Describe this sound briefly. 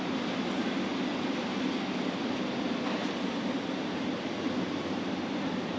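Steady, even rumble of a large warehouse store's interior, with no distinct events standing out.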